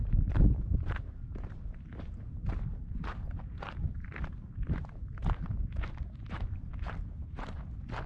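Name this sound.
footsteps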